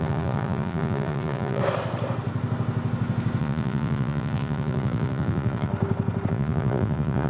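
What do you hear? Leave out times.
Lifan KP230 8 hp single-cylinder four-stroke engine idling steadily on its first run, an even rapid firing beat that sounds like a motorcycle engine and runs quietly for its size.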